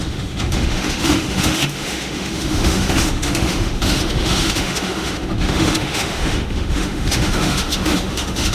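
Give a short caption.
Four-burner gas grill being pushed across lake ice, its wheels rumbling steadily and the metal body rattling and knocking.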